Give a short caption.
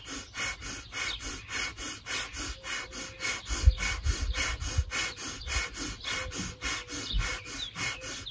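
Kundalini breath of fire.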